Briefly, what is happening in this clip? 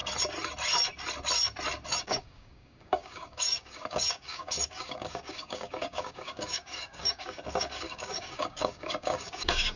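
A large steel knife scraping the skin of a green bamboo pole in rapid rasping strokes, in runs broken by a few brief pauses.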